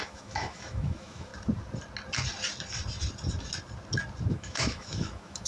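Sewing machine stitching PVC leather and lining fabric slowly, with light irregular ticks and knocks from the mechanism.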